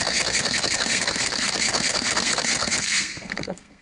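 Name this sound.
rifle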